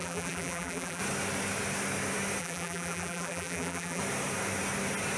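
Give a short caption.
Paint spray booth's ventilation fans running: a steady drone with a constant low hum and an even rush of air.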